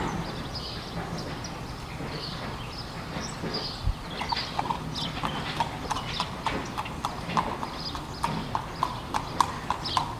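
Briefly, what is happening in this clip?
Steady clip-clop of a thoroughbred gelding's hooves on pavement as he is led at a walk.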